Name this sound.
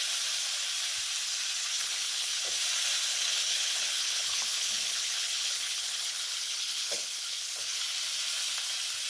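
frying food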